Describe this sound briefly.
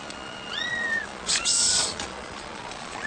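Young kittens meowing loudly over and over in high, thin cries, some rising and some arching in pitch.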